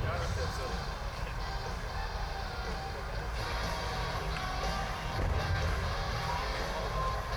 Hertzstraße, Linz, Austria - Keep fit class with tyre booms and heavyrock
Keep fit class for adults resounding between 2 concrete walls. The booming is a huge very heavy rubbertyre falling after it's been turned over.
Oberösterreich, Österreich, 8 September 2020, 19:00